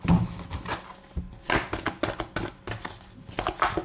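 Tarot cards being handled and laid down on a table: a series of sharp taps and snaps, the loudest about a third of a second in and again just under two seconds in, with a quick run of clicks near the end.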